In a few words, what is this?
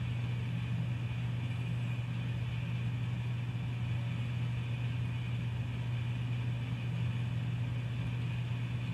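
hum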